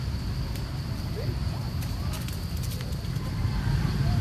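Outdoor forest background: a steady low rumble, with a steady high-pitched insect drone above it. A few faint clicks and short faint chirps are scattered through it.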